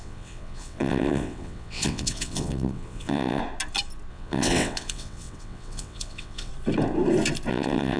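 Scattered soft thumps, knocks and rubbing from people moving about and bumping furniture and a door, about ten separate hits with a small cluster near the end.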